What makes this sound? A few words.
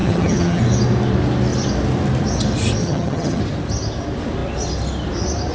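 bird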